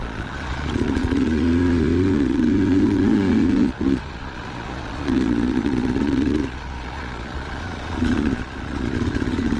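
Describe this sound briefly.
Dirt bike engine riding a trail, revving up and easing off again and again as the throttle is worked, with clattering knocks from the bike over rough ground.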